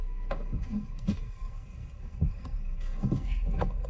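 Inside a car: the passenger door is opened and a person climbs into the seat, a series of knocks and thumps with some rustling, over a low steady rumble of the car.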